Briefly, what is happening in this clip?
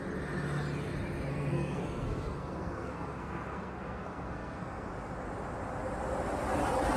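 Heavy goods trucks running along a highway, with one passing close by.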